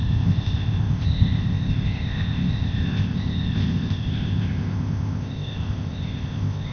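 Woodland ambience: a steady low rumble under runs of short, repeated high-pitched calls from wild animals at several pitches. The calls thin out briefly past the middle.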